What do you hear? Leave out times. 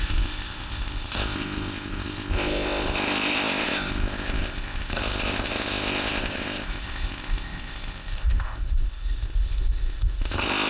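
Dirt bike engine being ridden hard, its pitch climbing and dropping again and again as the throttle is opened and closed, with a few sharp knocks along the way.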